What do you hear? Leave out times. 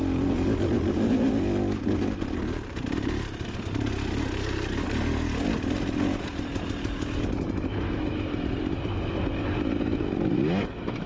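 Dirt bike engine being ridden hard over rough trail, its revs rising and falling constantly.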